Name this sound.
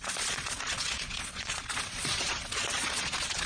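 plastic bag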